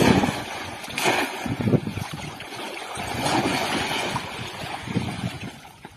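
Shallow floodwater splashing and sloshing as a bamboo polo fish trap is lifted out with water pouring from it and a person lunges and thrashes through the water. There are several surges of splashing, dying down toward the end.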